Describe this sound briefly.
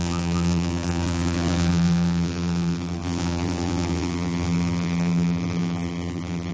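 NefAZ 5299 city bus pulling away from a stop: its engine pitch rises and drops several times as the gearbox shifts up, and the sound fades as the bus drives off.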